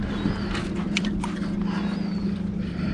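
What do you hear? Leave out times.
A steady low motor drone that holds one pitch throughout.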